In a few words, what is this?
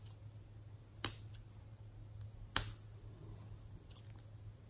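slime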